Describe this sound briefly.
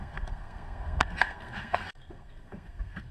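Deck noise on a fiberglass bass boat: scuffs and knocks as the angler moves about.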